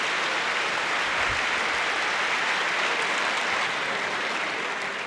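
Audience applauding, a dense steady clapping that fades out over the last two seconds or so.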